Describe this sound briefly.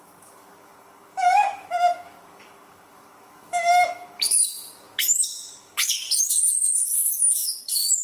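Young macaque monkeys calling.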